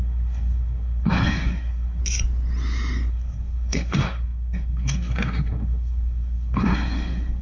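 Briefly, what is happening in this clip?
A man breathing out audibly through the nose several times, short breathy sighs as he concentrates on close, fiddly work.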